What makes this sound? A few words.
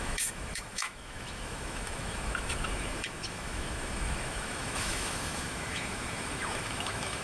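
clicks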